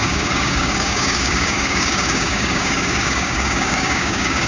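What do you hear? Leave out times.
De Havilland Canada Dash 8-100 turboprop engines during start.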